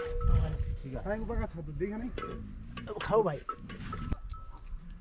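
A flock of sheep bleating in several wavering calls, with a small livestock bell ringing in between.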